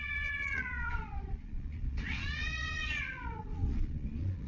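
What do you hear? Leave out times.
Tomcat in heat yowling to call a female.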